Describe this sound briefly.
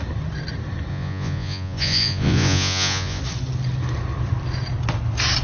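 Aerosol can of Dupli-Color Wheel Gloss clearcoat spraying onto a wheel, hissing.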